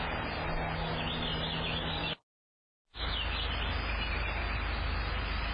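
A small songbird twitters in short high chirps, once about half a second in and again just after a brief total dropout of the audio midway, over steady background noise.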